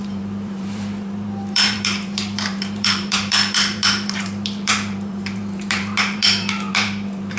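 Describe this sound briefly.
Metal spoon clinking and scraping against a small ceramic bowl in quick, irregular strokes as soft cheeses are mashed together.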